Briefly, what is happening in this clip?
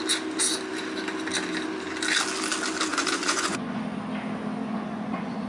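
A plastic straw pushed down through the lid of a plastic cold cup: a few light clicks.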